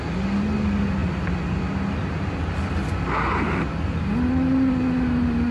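A calico cat guarding a caught pigeon growls low and long, twice, with a short hiss between the growls, over a steady low rumble.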